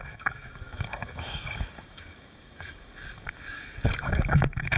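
Water sloshing and gurgling around an underwater camera, with a cluster of sharp knocks about four seconds in.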